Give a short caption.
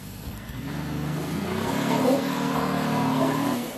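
Off-road Ford Mustang's engine revving up and down in several surges as the car drives along a dirt trail.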